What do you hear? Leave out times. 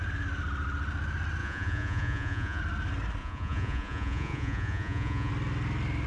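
Harley-Davidson Sportster S's V-twin engine running as the bike pulls off at low speed.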